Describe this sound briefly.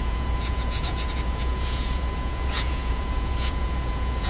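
A pen scratching on paper in short, irregular strokes as a sketch is drawn, over a steady low hum.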